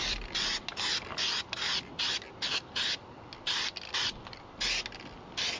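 Aerosol spray-paint can hissing in quick short bursts, about three a second, with a couple of brief pauses, as paint is sprayed onto a car bumper.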